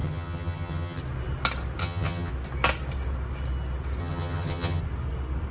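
Pacific parrotlet moving about on a stainless steel tray, giving a run of light clicks and taps on the metal. Two of them are louder, about a second apart. A steady low rumble runs under them.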